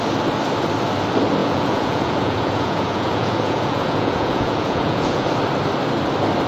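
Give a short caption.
A chalkboard being wiped with a duster: a soft, even rubbing.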